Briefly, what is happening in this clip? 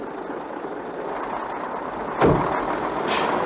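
Tatra concrete mixer truck's diesel engine running.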